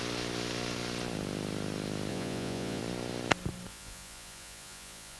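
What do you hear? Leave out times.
Steady electrical buzz on an old videotape soundtrack.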